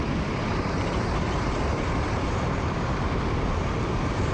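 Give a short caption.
Sodi RT8 rental kart's engine running hard at racing speed, heard close up with heavy wind rush over the microphone.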